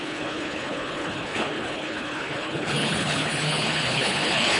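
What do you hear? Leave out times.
A motor vehicle passing.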